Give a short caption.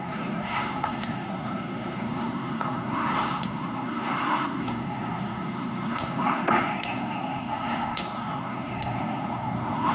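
Corded electric pet clippers buzzing steadily as they shear a dog's coat, with a few sharp clicks scattered through.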